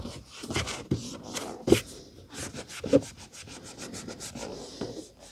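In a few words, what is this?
cloth rubbing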